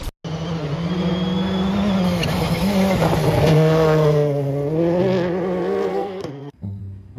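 Rally car engine running hard at high revs, its pitch rising and falling as it slides past on a dirt stage. A short logo sound comes before it, and the engine cuts off suddenly about a second before the end.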